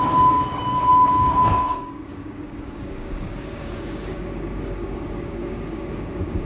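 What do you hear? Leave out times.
Door-closing warning of a DT4 metro car.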